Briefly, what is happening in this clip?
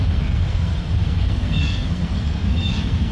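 A bird calling repeatedly outdoors.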